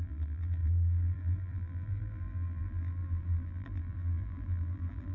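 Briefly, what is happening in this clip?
Golf cart driving along a paved road, heard from on board.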